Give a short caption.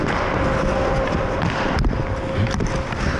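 Hockey skates scraping and carving on rink ice during a scramble in front of the goal, with several sharp clacks of sticks and puck.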